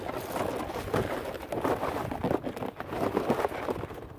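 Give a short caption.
Folding boat's plastic panels being handled, flexed and folded into shape by hand: irregular rustling, crinkling and clattering, louder in a few spells.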